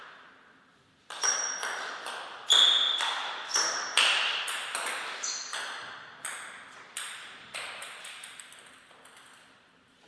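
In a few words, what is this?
table tennis ball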